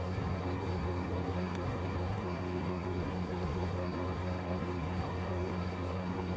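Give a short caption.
MARC MP36PH-3C diesel-electric locomotive's EMD 16-645 diesel engine running steadily with a deep, even hum, close up.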